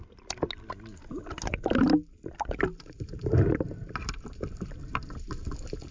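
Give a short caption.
Sea water sloshing and gurgling around a swimming diver, with many irregular splashes and knocks.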